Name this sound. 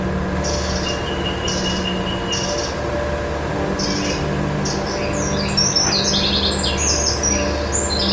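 bird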